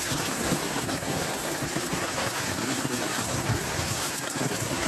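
Heavy tropical rain falling steadily, a dense hiss with a low rumble beneath it.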